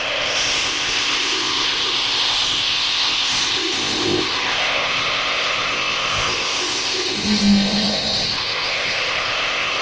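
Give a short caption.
DeWalt angle grinder with a thin cut-off wheel cutting steel clamped in a vise, running without a break. Its motor pitch sags and recovers again and again as the wheel bites into the metal and eases off.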